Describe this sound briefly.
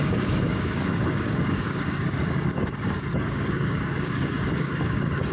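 Vehicle driving along a wet road: a steady engine drone with the hiss of road and tyre noise.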